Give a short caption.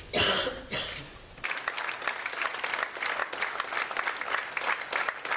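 Theatre audience applauding at a curtain call.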